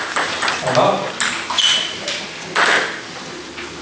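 Table tennis ball rally: the celluloid-type ball ticking sharply off the bats and the table, with a quick run of hits in the first couple of seconds. The hitting stops a little after three seconds in, as the point ends.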